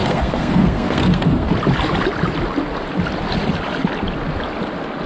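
Flowing river water with splashing and sloshing as a person in waders steps out of a kayak into the shallows, with scattered knocks against the kayak hull; a sharp knock about four seconds in.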